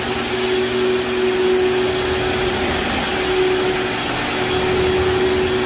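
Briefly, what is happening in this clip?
A Kärcher walk-behind scrubber-dryer runs steadily as it scrubs and vacuums up the liquid on a wet hardwood floor, stripping old wax. Under the motor and suction noise is a low hum and a whine that keeps cutting out briefly and returning.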